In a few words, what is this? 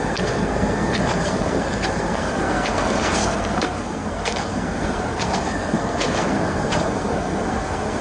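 climbing gear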